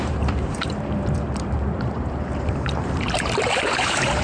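Water lapping and dripping at the side of a kayak, then about three seconds in a short splash as a released small striped bass kicks away at the surface.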